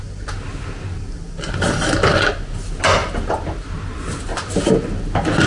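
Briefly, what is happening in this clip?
Small decorative figurines and a ceramic jug vase being set down and shifted on a wooden shelf.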